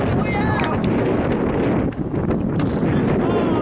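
Wind rumbling on the microphone during outdoor soccer training, over players' distant shouts and calls and the thuds of soccer balls being kicked.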